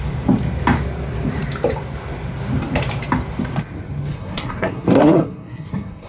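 Wooden stick stirring thick, hot wheat-starch batter in a large aluminium pot: wet sloshing and slapping, with several short knocks of the stick against the pot and the loudest slap about five seconds in. The batter is thickening as it cooks and is stiff to stir.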